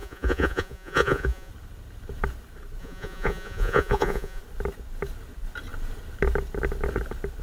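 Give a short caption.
Honda NC750X motorcycle ridden slowly over a rough dirt trail.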